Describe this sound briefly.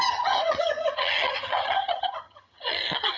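High-pitched human laughter in three long fits, with short pauses between and a word or two mixed in.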